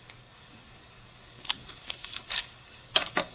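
Irregular light clicks and taps of a plastic Rainbow Loom and its hook being handled as rubber bands are worked onto the pegs. The clicks start about halfway through, with two sharper ones near the end, over a steady low hum.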